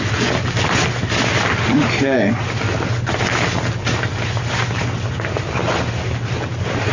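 Lightweight nylon pack fabric and a stuff sack rustling and crinkling as they are handled and pulled about, in scattered short rustles.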